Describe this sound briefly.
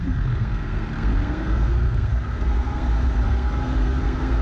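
B95 backhoe loader's diesel engine running under load as the machine drives across grass.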